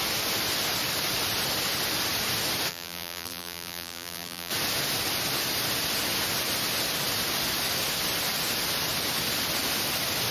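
Waterfall rushing, a steady even hiss with no breaks.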